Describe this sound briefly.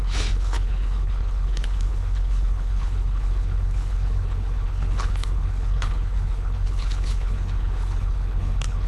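Semi truck's diesel engine idling steadily, a constant low hum.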